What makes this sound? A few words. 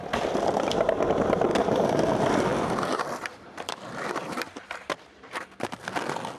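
skateboard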